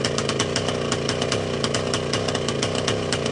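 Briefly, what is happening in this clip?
1968 Husqvarna 250 two-stroke single-cylinder motocross engine running at idle with rapid, steady firing.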